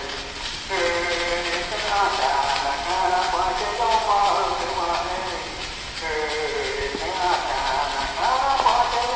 theater play about old ethnographic phonograph recordings
(amazonas - eine phonographische anstrengung)